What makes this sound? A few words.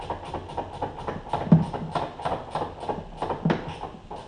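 ratchet wrench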